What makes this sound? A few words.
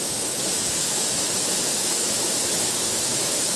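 waterfall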